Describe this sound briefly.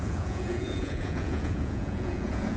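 Intermodal freight cars, trailer-carrying spine cars and double-stack well cars, rolling past at close range: a steady heavy rumble with the wheels clicking rhythmically over the rail joints and a few short high squeals now and then.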